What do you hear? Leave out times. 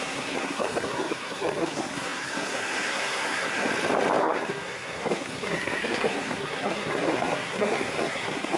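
Classic cars driving slowly past in a line, their engines running at low revs.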